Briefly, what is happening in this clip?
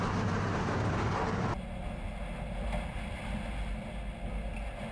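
Loud roar of tornado wind and rain battering the TIV2 armored intercept vehicle.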